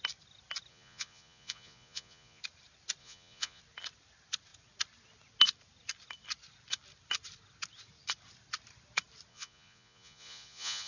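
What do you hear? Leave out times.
Wooden pestle pounding mahogany seeds in a small clay mortar.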